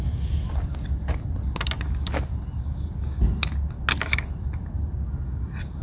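Light clicks and taps of a small plastic toy knocked against the perforated metal steps of a playground structure, in two short clusters, over a low steady rumble.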